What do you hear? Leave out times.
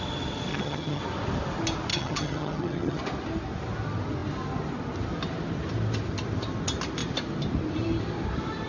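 Cordless drill driving the shaft of a single-punch tablet press.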